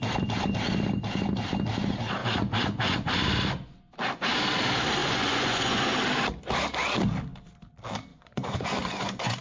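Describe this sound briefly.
Cordless drill driving a holesaw through a chipboard worktop to cut a tap hole. The cut starts stop-start with a high motor whine.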